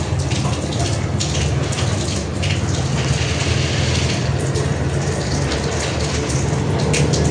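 Several cats lapping and chewing food from plastic plates: soft, irregular wet clicks and smacks over a steady low hum.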